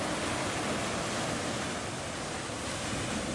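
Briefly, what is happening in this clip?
Sea surf breaking and washing over shoreline boulders: a loud, steady rush of foaming water that surges a few times as waves break.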